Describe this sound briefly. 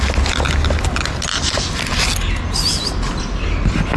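Handling noises on a wooden pallet table: scattered clicks, rustles and knocks as a backpack and cat food are handled.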